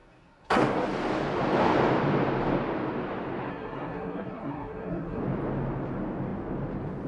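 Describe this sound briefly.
Thunder.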